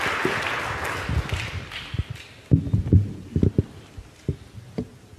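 Applause from a church congregation dying away over the first two seconds, then a string of short, low thumps and knocks: handling noise from a handheld microphone as it is carried and things are set down on the lectern.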